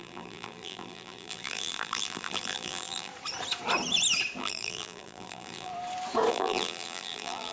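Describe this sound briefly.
Animal calls: repeated high squeaks and chirps.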